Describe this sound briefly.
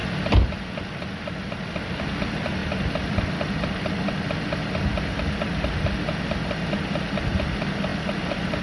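A few faint thumps.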